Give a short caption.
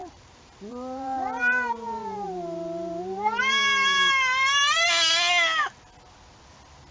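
Two cats yowling at each other in a territorial standoff: long drawn-out wails that rise and fall in pitch, one voice low and one higher, overlapping and taking turns.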